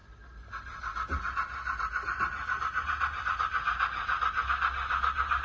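Steam locomotive sound played through a small speaker by the Zimo sound decoder in a Hornby OO gauge streamlined W1 model: a loud, sustained, breathy blast that starts about half a second in and cuts off shortly before the end, over faint running noise.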